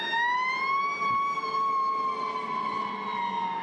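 Ambulance siren on a wail: one slow sweep that rises for about a second, holds, then slowly falls away.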